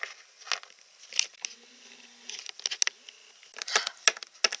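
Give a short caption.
Irregular clicks and light taps from plastic toy figurines being handled and moved about by hand close to the microphone.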